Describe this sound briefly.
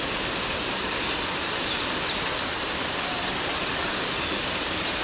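Tall waterfall pouring down a rock face onto rocks: a steady, even rush of falling water.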